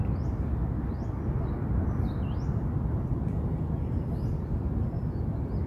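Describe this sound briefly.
Small birds chirping in short, high notes again and again.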